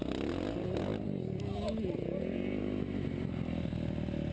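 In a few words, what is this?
motocross bike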